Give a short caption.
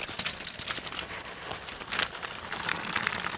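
Electric model train running on the layout's track: a steady, rapid mechanical clatter that swells louder and softer.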